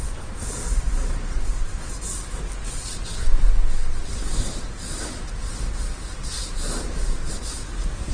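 Drawing strokes scratching across paper, short irregular strokes coming one after another. There is a low bump about three seconds in.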